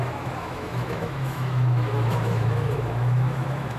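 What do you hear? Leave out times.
Small clicks and taps of a thin metal pick, a screwdriver and the tablet's plastic and metal parts being handled on a silicone repair mat.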